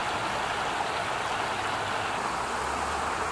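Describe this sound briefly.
Shallow mountain river rushing over a rocky bed: a steady, even rush of water.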